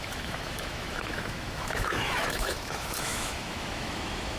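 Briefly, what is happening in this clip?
Short splashes and sloshing in shallow water as a hooked bass is brought to the bank and grabbed by hand.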